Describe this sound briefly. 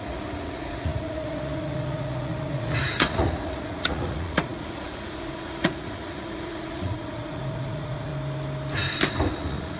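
CNC hydraulic press brake running: a steady machine hum.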